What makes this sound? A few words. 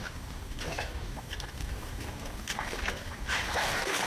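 fish splashing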